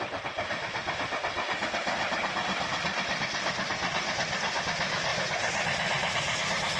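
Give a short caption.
Steam locomotive 3801, a streamlined NSW C38 class Pacific, approaching at speed: a fast, even exhaust beat that grows steadily louder as it nears.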